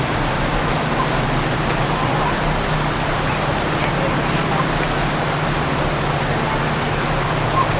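Steady rushing noise of muddy Susquehanna River floodwater flowing across a flooded park, with a low steady hum underneath.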